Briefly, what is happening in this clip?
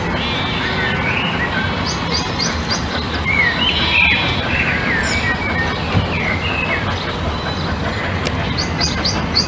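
Songbirds chirping and singing.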